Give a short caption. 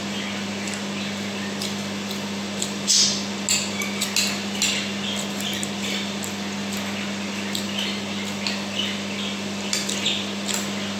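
A metal spoon and fork clinking and scraping on a ceramic plate while eating, with a few sharp clinks.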